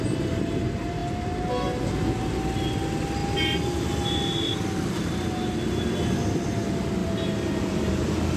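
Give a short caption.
Inside a city bus moving through traffic: a steady engine and road rumble.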